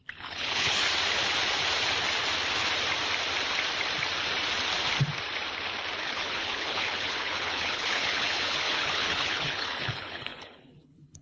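Audience applauding: a steady clatter of many hands that starts abruptly about half a second in, holds for around ten seconds and dies away near the end.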